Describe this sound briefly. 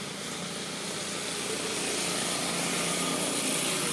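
An engine passing by.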